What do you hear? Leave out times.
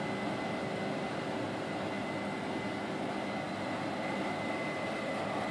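Case IH 9240 Axial-Flow combine harvesting corn with its 16-row corn head: the 550 hp engine and threshing machinery run steadily under load, with a steady high whine over the noise.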